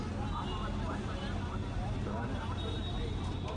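Steady low drone of a bus engine heard from inside the passenger cabin, with people talking over it.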